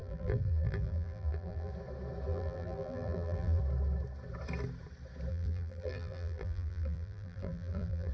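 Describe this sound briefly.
Wind buffeting the microphone in a steady low rumble, with water rushing and splashing along the hull of a Marshallese outrigger sailing canoe under way.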